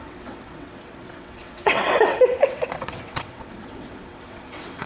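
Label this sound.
cat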